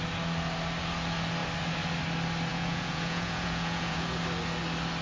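UAZ Patriot SUV's engine running under load at steady revs as it attempts a muddy hill climb, with a steady hiss over it.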